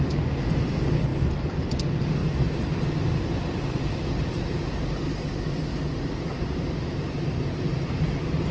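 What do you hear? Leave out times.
Steady road noise heard inside a moving car.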